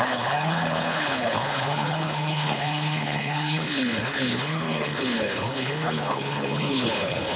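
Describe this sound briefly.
Chainsaw cutting into a fallen tree.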